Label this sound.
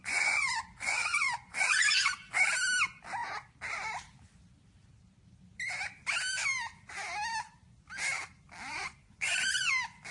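dog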